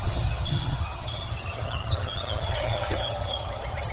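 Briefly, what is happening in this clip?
Lakeside outdoor ambience: small birds chirping.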